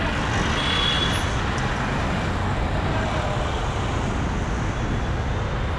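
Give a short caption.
Steady city street traffic heard from a moving vehicle, with a constant low rumble of engines and tyres.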